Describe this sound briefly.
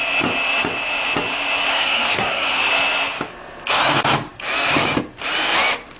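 Corded electric drill boring pilot holes into thick fir planks, running steadily while its motor pitch rises and falls.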